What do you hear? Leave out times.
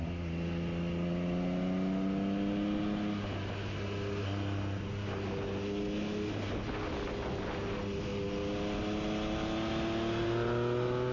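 Yamaha MT-09's inline three-cylinder engine under way, with wind rushing over the microphone. Its note drops as the bike slows for bends and rises again on the throttle, several times.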